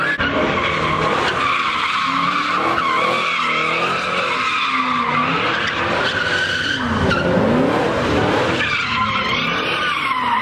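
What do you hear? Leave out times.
Cars doing donuts: a continuous tire screech that wavers in pitch as the car circles, over engines revving hard at high rpm.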